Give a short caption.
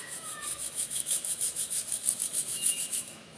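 Khoa (dried milk solids) being grated on a flat perforated metal hand grater.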